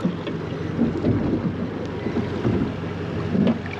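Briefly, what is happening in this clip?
Choppy water slapping irregularly against a small boat's hull, with wind buffeting the microphone and a faint low steady hum underneath.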